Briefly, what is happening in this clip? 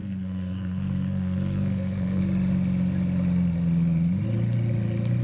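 Lamborghini Aventador Roadster's V12 through an aftermarket exhaust, running at low revs while moving slowly.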